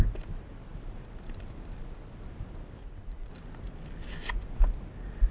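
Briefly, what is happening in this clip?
Scattered clicks and knocks with some rustling as motocross boot straps and buckles are worked by hand.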